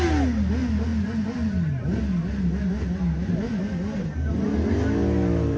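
Motorcycle engine revved hard over and over during a smoky rear-tyre burnout. Its pitch climbs and drops about twice a second, then rises in a few longer sweeps near the end.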